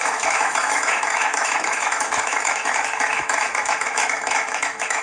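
A group of people clapping steadily: dense, crackling applause.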